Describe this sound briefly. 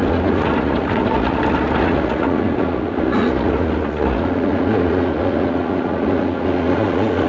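CAT 318C excavator's diesel engine and hydraulics running steadily, heard from inside the cab.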